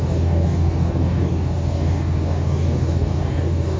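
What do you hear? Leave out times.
Motorboat engine running steadily while the boat is under way: a constant, even low drone.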